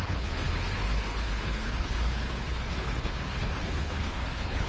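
City street traffic noise: a steady low rumble of cars with general street hubbub.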